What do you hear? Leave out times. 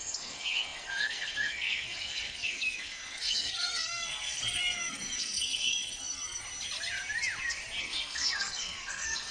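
Many forest birds calling and singing at once, a dense mix of chirps, trills and whistles.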